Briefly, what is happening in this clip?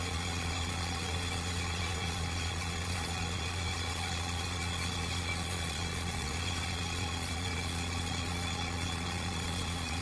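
ThyssenKrupp MS-10 hydraulic vibratory hammer running on a steel pipe pile, driving it into the ground with a steady, unbroken mechanical drone and a deep hum.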